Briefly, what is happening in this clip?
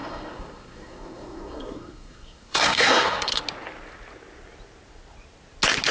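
Ruger Wrangler single-action revolver firing .22 LR rounds one at a time.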